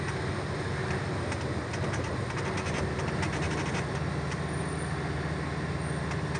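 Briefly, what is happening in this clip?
Heavy truck running steadily down a gravel road, heard from inside the cab: a low engine drone with frequent rattles and knocks.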